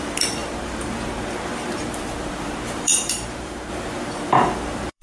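A spoon clinking lightly against a ceramic spice dish, three short clinks, the last and loudest with a brief ring.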